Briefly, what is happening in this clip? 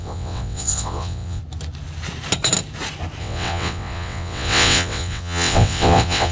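A socket ratchet and extension clicking, clinking and scraping against metal while the 10 mm bolts on an engine's oil screen cover are loosened. The sound comes in scattered sharp clicks and short rattling runs.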